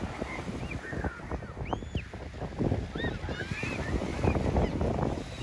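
Sea surf washing on the beach with wind buffeting the microphone, and repeated short high calls that rise and fall.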